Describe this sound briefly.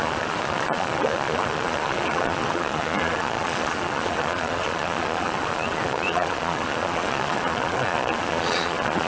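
Steady rushing of flowing creek water, with a few faint knocks now and then.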